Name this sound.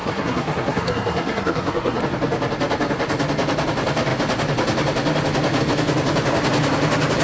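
steam train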